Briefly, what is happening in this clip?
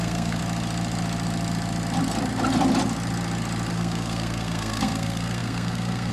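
Kubota L3940 compact tractor's four-cylinder diesel engine running steadily as the tractor drives slowly.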